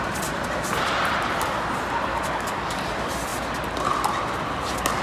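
Pickleball rally: paddles striking the plastic ball in a string of sharp pops, over the steady murmur of an indoor crowd.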